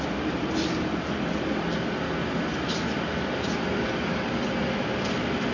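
GSP 44K14 radial drilling machine running with its spindle turning: a steady mechanical hum with a few faint high ticks, and no major noise from the spindle, a sign of the spindle's good condition.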